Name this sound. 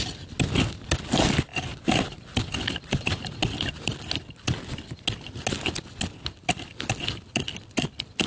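snapping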